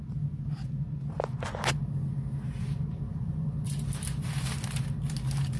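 Handling noise: a couple of light clicks and a brief rustle over a steady low hum.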